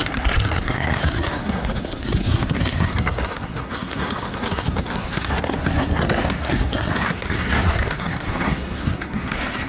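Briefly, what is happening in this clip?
White paper wrapping being pulled open and handled, crinkling and rustling throughout.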